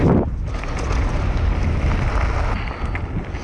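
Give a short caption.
Downhill mountain bike ridden fast down a dirt bike-park trail: wind rushing over the helmet camera's microphone, with tyre noise and a steady clatter of small knocks and rattles from the bike over the bumps.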